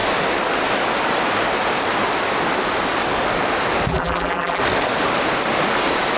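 Shallow river rushing over rock riffles, a steady water noise, with a brief low thump about halfway through.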